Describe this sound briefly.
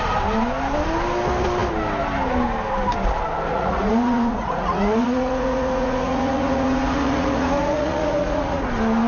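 Toyota JZX100 Chaser's straight-six engine, heard from inside the cabin, revving up and down again and again through a drift run.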